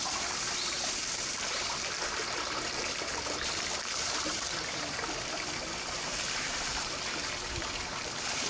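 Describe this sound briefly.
Steady trickle of running water, an even hiss with no break.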